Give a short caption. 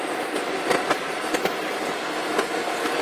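Steady road and engine noise of vehicles travelling at highway speed, with frequent sharp rattling knocks and pitch that swells and fades several times.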